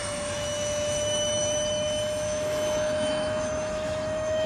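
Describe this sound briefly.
Electric ducted-fan motor of an RC F-35C model jet flying overhead, a steady high whine.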